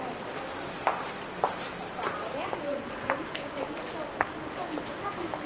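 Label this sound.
footsteps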